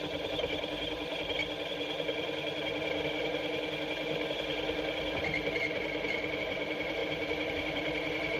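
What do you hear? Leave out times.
Milling machine's end mill cutting a round bore in a metal plate: a steady high whine that drifts slightly in pitch over the dense rattle of the cut.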